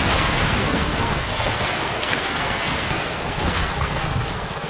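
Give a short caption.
Rushing, churning water of fast tidal rapids around an inflatable dinghy, with wind buffeting the microphone.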